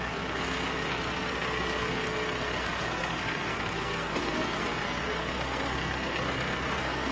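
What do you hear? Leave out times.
Truck engine idling steadily.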